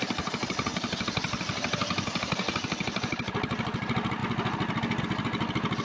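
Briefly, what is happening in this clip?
A homemade engine-driven table circular saw running continuously, its blade ripping through old trembesi (rain tree) wood. The harsh cutting noise rises over the steady engine drone during cuts and falls back between passes.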